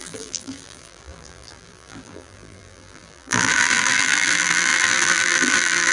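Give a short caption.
A few light knocks as the blender jar is handled.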